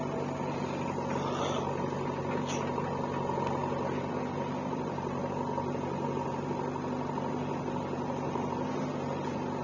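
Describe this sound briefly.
Diesel engines of a farm tractor and a JCB 3DX backhoe loader running steadily at idle, with a few faint clicks.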